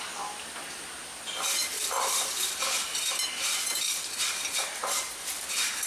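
Crushed cornflakes crackling and rustling as a batter-dipped plantain strip is pressed and rolled in them by hand, a rapid run of crisp crackles starting about a second in. Before that, a few light clicks of a fork against a ceramic bowl of batter.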